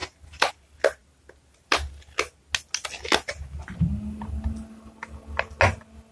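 Glass test tubes clicking and tapping as they are handled out of their packet and one is set into a plastic test-tube rack: a scattered series of light sharp clicks, the loudest near the end. A faint steady hum comes in about halfway.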